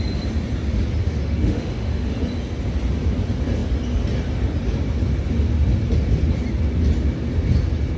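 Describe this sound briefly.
Trenitalia Intercity Notte passenger coaches rolling past on the near track: a steady rumble of wheels on rail.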